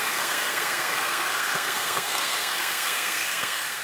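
Home-built 98 mm, seven-grain N3100 solid rocket motor firing nozzle-up on a static test stand: a loud, steady rushing noise that begins to fade near the end as the burn tails off.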